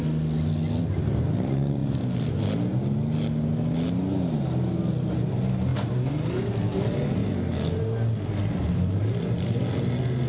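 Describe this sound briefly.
Six-cylinder demolition derby cars running and revving hard, their engine pitch rising and falling, with several sharp crashes as cars ram each other.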